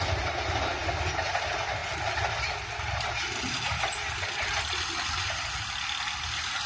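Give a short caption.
Passenger train moving away along the track, its wheel-on-rail noise fading into a steady distant hiss.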